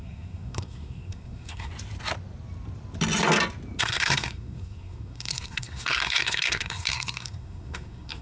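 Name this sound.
cat food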